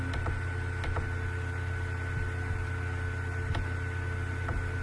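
Steady electrical hum and hiss on the recording, with a few faint clicks of a computer mouse.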